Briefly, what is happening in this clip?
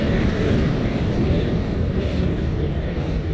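Snowmobile engine running under way, heard from on board, loud and continuous, its pitch rising and falling with the throttle.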